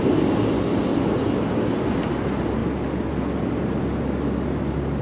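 Steady rumble of road traffic on a nearby highway, an even low noise with a faint hum underneath.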